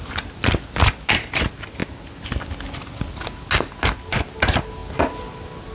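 Oracle cards being shuffled by hand: a run of sharp, irregular card snaps and slaps, a few a second, that stops about a second and a half before the end.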